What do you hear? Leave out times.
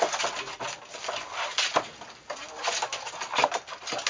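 Chickens pecking and scratching in the straw litter of their run, a dense run of quick, irregular taps and rustles, with soft clucking. They are going for live winged hoppers, pecking them to death.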